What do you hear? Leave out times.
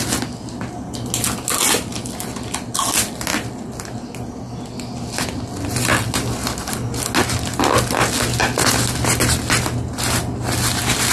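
Black plastic bubble wrap crinkling and rustling as it is folded and pressed around a package, with scattered sharp crackles.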